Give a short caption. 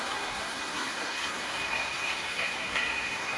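Model train running along its track: a steady rolling rattle of wheels on rails that grows louder as the train passes close by.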